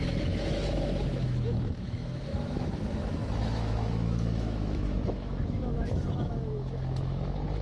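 Jeep Wrangler Rubicon engine running under load as the 4x4 crawls over rough ground and pulls away uphill, the revs rising and falling several times.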